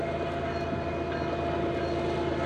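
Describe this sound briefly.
Canadian Pacific GE ES44AC diesel locomotive running past at the head of a coal train, its engine drone steady.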